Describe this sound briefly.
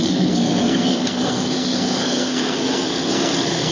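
Pack of Pro Truck race trucks running laps on a short oval, engines loud and continuous. Their pitch falls and climbs again several times as the field goes through the turns and back onto the straights.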